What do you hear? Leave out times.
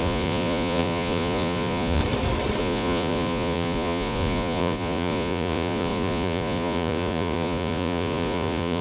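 Sausages frying in oil in a non-stick frying pan.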